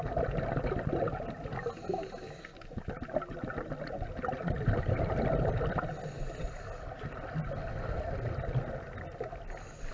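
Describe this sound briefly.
Scuba regulator breathing underwater.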